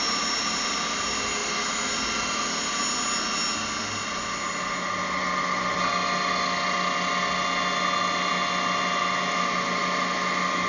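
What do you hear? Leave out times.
Grand Rapids universal OD/ID grinder running with its internal-grinding spindle spinning: a steady machine whine of several humming tones over a high hiss.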